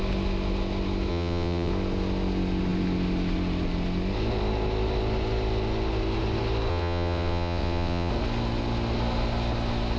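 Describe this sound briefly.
Suzuki GSX-R125's single-cylinder engine running at road speed under a steady haze of wind and road noise.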